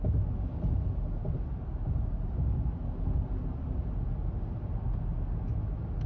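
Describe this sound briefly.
Steady low rumble of road and tyre noise inside a car's cabin while it cruises at highway speed.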